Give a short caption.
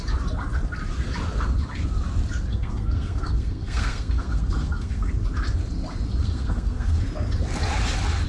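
Baitcasting reel being wound in, with faint clicks and small drips and splashes of water as an Imoripper, a soft newt-shaped topwater lure, is worked back across the surface, over a steady low rumble.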